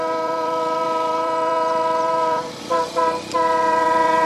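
Diesel locomotive's horn sounding as the train approaches: a long blast, then two short toots about three seconds in, then another long blast.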